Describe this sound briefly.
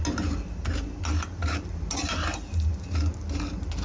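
Slotted metal spatula scraping and tapping around a metal kadhai while spices are stirred into hot ghee, with a light sizzle underneath.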